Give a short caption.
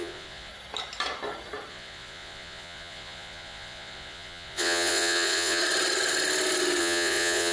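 Narrow flat lathe tool cutting bead details into a spinning Nargusta wood handle on a wood lathe: a steady scraping hiss with a humming tone.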